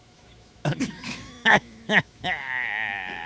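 A man coughs and sputters several times, then lets out one long, high-pitched, wavering groan of about a second. It is his reaction to the burn of a ghost pepper he has just eaten.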